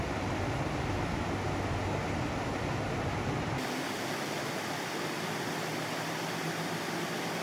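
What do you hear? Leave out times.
Water rushing steadily out of culvert pipes under a stone causeway and splashing into a shallow stream. Its tone shifts abruptly a few times.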